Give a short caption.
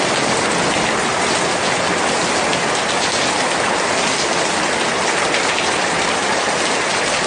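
Rain falling steadily.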